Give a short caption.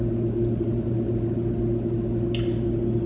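A steady low electrical hum, with a couple of faint clicks.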